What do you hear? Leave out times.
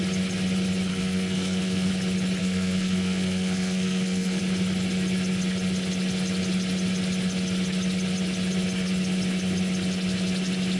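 AutoGyro MTO Sport gyroplane in cruise flight, heard from the cockpit: the pusher engine and propeller give a steady, unchanging drone with a strong low hum, over a hiss of rushing air.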